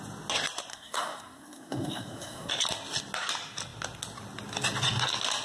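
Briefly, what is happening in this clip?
Plastic back cover of a JioFi M2S pocket 4G hotspot being fitted and pressed onto its case.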